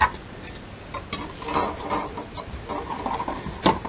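Hard plastic drone gear being picked up and set down on a desk: scattered light clicks and knocks, with two sharper knocks near the end.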